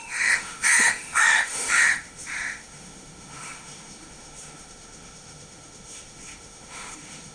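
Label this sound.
crow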